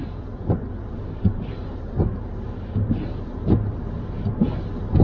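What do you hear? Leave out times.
Car cabin noise while driving on a snowy road.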